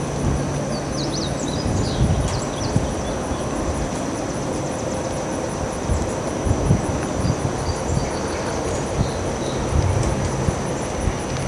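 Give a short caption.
Horse's hoofbeats landing softly on arena footing at the trot, a run of muffled low thuds, over a steady low hum.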